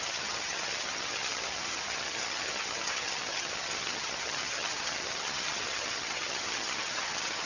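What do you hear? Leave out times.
Steady rain falling on surfaces, an even wash of drops with no distinct thunderclaps.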